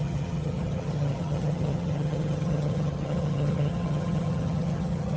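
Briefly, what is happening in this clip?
Land Rover Series IIA engine and drivetrain running steadily under load in third gear, heard from inside the bare-metal cab.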